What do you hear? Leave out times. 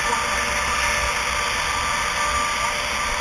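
Steady hiss and hum of distant snowmaking guns, with a faint mechanical whine.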